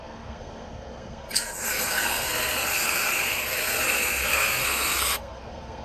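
Aerosol can of whipped cream spraying: a steady hiss that starts about one and a half seconds in, runs for about four seconds and cuts off suddenly as the nozzle is released.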